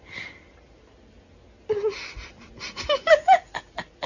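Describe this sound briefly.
A woman's breathy, wheezy laughter.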